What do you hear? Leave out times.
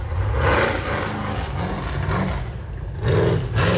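Off-road rock-racing buggy engines revving hard and unevenly, the pitch rising and falling again and again, with some clatter.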